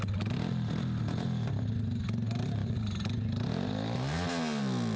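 A car engine running steadily, with an engine revving up and dropping back again about four seconds in.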